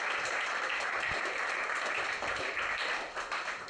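Audience applause, dense clapping that slowly dies down.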